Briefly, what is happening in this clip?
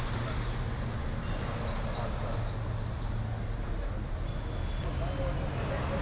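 Engine and road noise of a moving bus heard from inside.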